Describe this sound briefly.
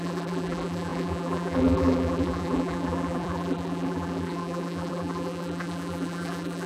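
Engine of an aerial lift running steadily with an even hum.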